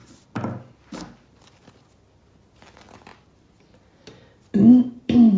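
Soft rustling and light clicks of a crochet hook working yarn. Near the end, two short spoken words about half a second apart from a woman counting stitches; they are the loudest sound.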